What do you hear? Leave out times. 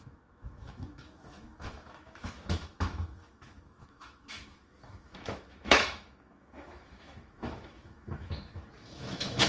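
Whirlpool dishwasher door being released and pulled open after the cycle: a run of light knocks and clicks from handling.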